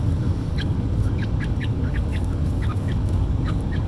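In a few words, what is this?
quail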